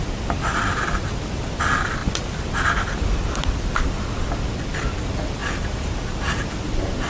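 Drawing strokes scratching on paper: short scratches about once a second, fainter in the second half, with a couple of sharp clicks near the middle.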